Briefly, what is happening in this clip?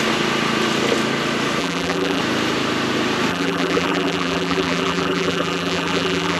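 Motorcycle engine running steadily while being ridden, its pitch wavering a little, over an even hiss.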